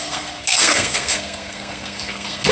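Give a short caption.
Chain link fencing machine running in repeated cycles.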